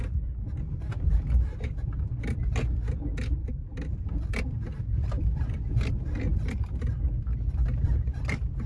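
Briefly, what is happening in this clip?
Vehicle driving over a rough, rocky dirt road, heard from inside the cab: a steady low engine and tyre rumble with frequent irregular knocks and rattles as the tyres hit rocks and the body jolts.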